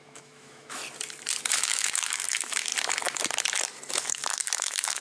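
Thin clear plastic bag around a small toy figure crinkling as fingers handle and turn it. The dense crackling starts about half a second in and breaks off briefly near two-thirds of the way through.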